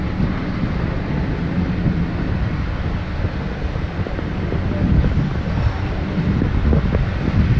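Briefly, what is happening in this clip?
Steady low hum with handling noises.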